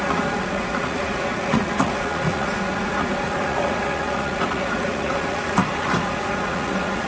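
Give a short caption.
Green Proteus quilting-waste recycling machine running as quilted padding feeds along its conveyor into the rollers.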